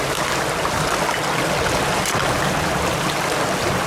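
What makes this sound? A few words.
stream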